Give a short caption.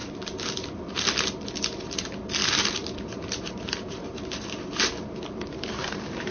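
Clear plastic bag of dry cat food crinkling in irregular bursts as it is handled and tipped over a cat's bowl, over a steady low hum.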